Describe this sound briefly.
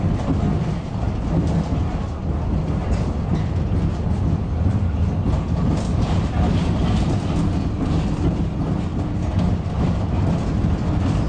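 Tram running along the track: a steady low rumble of wheels on rails with scattered clicks and knocks.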